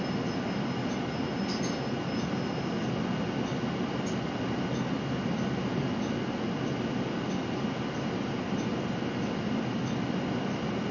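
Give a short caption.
Interior running noise of a Nova Bus LFS city bus under way: steady road and drivetrain rumble with a faint high whine.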